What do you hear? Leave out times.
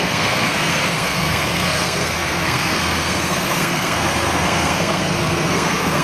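An Airbus A320-216 airliner's CFM56 turbofan engines running as it taxis: a steady jet whine over a low hum.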